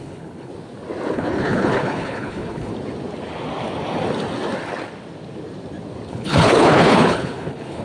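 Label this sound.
ocean waves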